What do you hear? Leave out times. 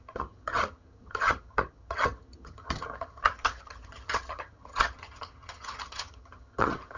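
Foil trading-card pack wrappers crinkling and tearing as hands handle and rip them open, in many irregular short crackles.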